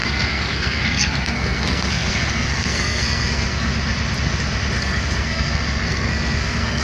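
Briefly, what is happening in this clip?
Steady low rumble of a train at the station, with no rise or fall, and a few light clicks along the way.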